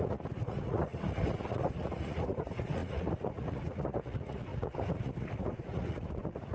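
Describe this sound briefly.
Wind buffeting the camera's microphone as it moves along at riding speed: an uneven rushing noise with frequent small gusts.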